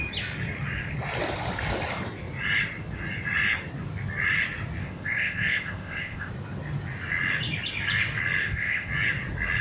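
Birds calling over and over in short nasal calls, about one or two a second and coming thicker near the end, over a steady low rumble. A brief rushing sound comes about one and a half seconds in.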